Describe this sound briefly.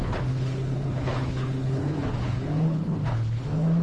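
Yamaha 115 VMAX outboard running at speed.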